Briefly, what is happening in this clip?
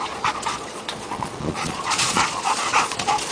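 A dog panting, with short scratches and scuffles as it paws at and climbs a palm trunk.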